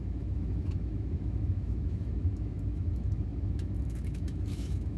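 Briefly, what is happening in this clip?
Steady low rumble of a car idling, heard from inside the cabin.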